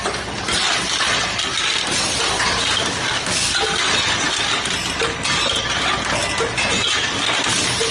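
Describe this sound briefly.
JGF-C-502 automatic tube filling machine running: a continuous, dense metallic clatter of rapid clicks and clinks from its mechanism.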